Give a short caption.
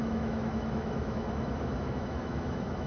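Steady road noise inside a vehicle's cabin at highway speed.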